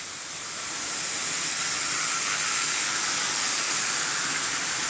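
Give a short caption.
Several Märklin H0 model trains running at once on pressed-steel M-track: a steady rolling rattle of wheels on the track mixed with the whir of the locomotive motors.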